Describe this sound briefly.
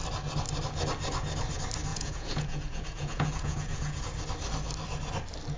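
Rust eraser scrubbed rapidly back and forth on a steel knife blade, a continuous run of short rubbing strokes, rubbing rust and discolouration off the steel.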